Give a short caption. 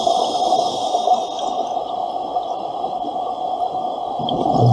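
Scuba diver's regulator exhaling underwater.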